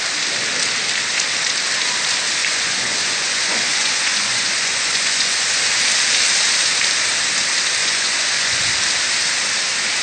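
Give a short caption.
Heavy monsoon rain pouring steadily, a dense hiss with a few sharp drip ticks.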